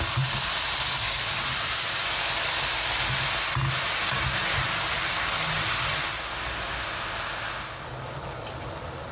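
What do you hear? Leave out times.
Vegetables frying in oil in a stainless steel pot, stirred with a wooden spoon: a steady sizzle with a few sharp clicks.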